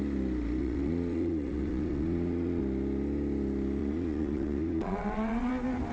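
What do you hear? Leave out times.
Superbike engine running loud through an Arrow full-system exhaust, its pitch rising and falling with the throttle.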